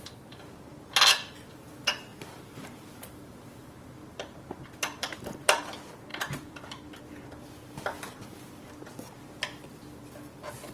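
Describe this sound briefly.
Orpat 9F oil-filled heater's front cover and fins being fitted together by hand: irregular clicks, taps and knocks of plastic against metal.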